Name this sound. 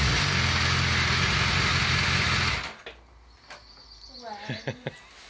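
motorcycle engine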